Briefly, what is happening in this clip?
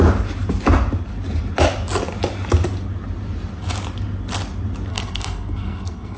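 Light knocks and clinks of things being handled and set down on a hard surface.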